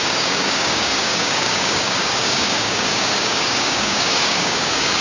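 A steady, even hiss of background noise with no pitch or rhythm.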